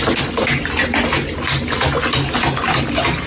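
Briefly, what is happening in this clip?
Water running into a plastic basin and splashing around a cat sitting in a soapy bath, with irregular splashes and drips.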